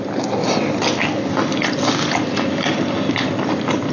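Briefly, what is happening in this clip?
Two people eating laccha paratha and chicken curry with their hands: chewing and mouth smacks with irregular small clicks as the flaky paratha is torn and eaten, over a steady low hum in the background.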